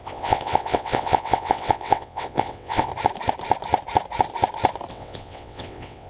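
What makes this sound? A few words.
airsoft gun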